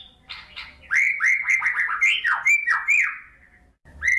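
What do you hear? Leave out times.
White-rumped shama (murai batu) singing in loud bursts of rapid whistled and harsh notes.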